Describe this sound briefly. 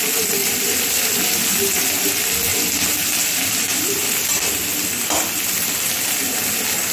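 Sliced onions and green chillies sizzling steadily in hot mustard oil in a metal kadai, browning toward golden.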